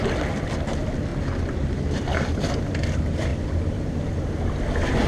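Sea surf washing over a pebble beach, with a low rumble of wind on the microphone; the wash swells louder near the end as the water comes up again.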